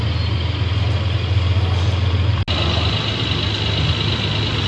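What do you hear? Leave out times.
H0-scale model trains running on a large layout, a steady low rumble with the general noise of the exhibition hall around it.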